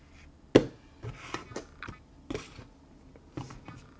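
Hard plastic trading-card holders clacking on a table as cards are set up on display stands: one sharp knock about three-quarters of a second in, then several lighter clicks and rustles.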